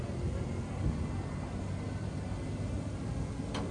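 Diesel tow truck engine running close by, mixed with the steady rush of water gushing from a broken fire hydrant. Two short sharp clacks near the end.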